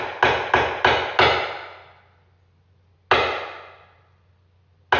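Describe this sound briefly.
Hyoshigi, a pair of wooden clappers, struck together.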